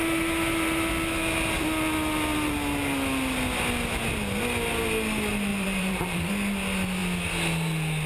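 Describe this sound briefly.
Kawasaki Z1000's inline-four engine running hard on track.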